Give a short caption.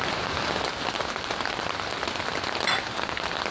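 Steady rain falling on a camping tarp overhead, a dense patter of many separate drop hits.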